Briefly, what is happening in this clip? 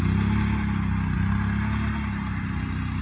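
ATV engines running as quad bikes ride around a field, their pitch shifting as the riders throttle up and ease off, and growing louder at times as a quad comes nearer.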